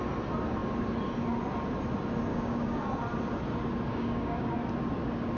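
Shinkansen bullet train standing at the platform as its doors close: a steady, loud running noise, with a low hum that comes and goes.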